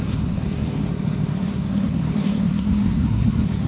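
Small gas engine of a Harbor Freight 1-inch water pump running steadily, pumping water out through a proportioner manifold and an open 3/4-inch hose.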